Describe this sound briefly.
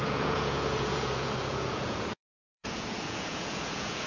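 Outdoor traffic noise.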